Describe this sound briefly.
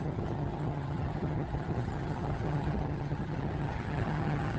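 Wind rushing over a bike-mounted camera's microphone as a road bike rides at racing speed, around 20 to 30 mph. A loud, steady rush that never lets up.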